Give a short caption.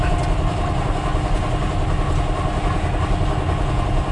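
A steady motor hum holding a few constant tones.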